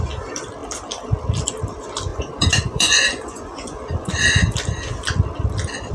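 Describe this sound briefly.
Metal spoon and fork clinking and scraping on a ceramic plate as fried noodles and egg are stirred and scooped, in many short, irregular taps. Close-miked chewing comes in between the taps.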